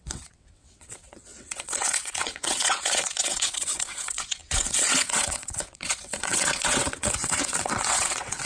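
Foil wrapper of a trading-card pack crinkling and tearing in the hands: a dense run of sharp crackles starting about one and a half seconds in.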